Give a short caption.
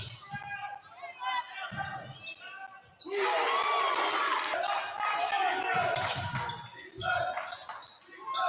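Echoing gym sound of a high school basketball game: a basketball dribbling on the hardwood floor and players and coaches shouting.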